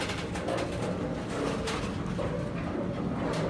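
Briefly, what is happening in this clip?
Freight train of flat wagons carrying tank containers rolling past: a steady rumble with irregular clanks and clicks from the wheels and couplings.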